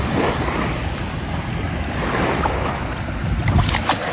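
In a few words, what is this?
ocean waves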